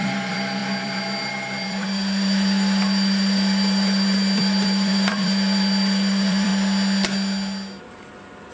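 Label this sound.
CNC router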